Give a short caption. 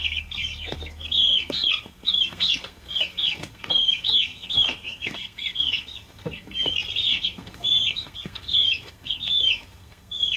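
Young chicks peeping steadily in a brooder, a dense run of short, falling chirps.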